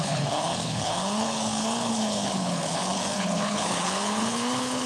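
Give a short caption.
Race engines of 2000cc-class stock car cross cars running hard.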